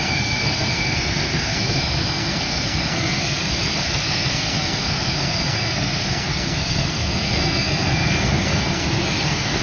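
Jet engine of the Bone Shaker jet truck running steadily at low power as the truck creeps forward, a loud rumble with a thin, high, steady whine over it. Right at the end it starts to grow louder.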